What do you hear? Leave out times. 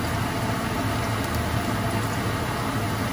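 Steady hum and hiss of a kitchen stovetop, with minced garlic cooking in olive oil in a frying pan.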